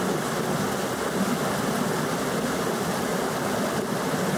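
Steady rush of a shallow mountain river running over boulders and through rapids.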